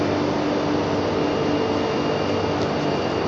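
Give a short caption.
Steady drone of industrial plant machinery.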